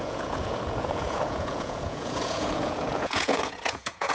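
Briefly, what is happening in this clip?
Skateboard wheels rolling on pavement.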